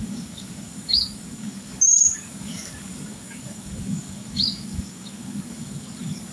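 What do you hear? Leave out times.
Short, high, thin chirps of a blue-crowned hanging parrot (serindit) calling.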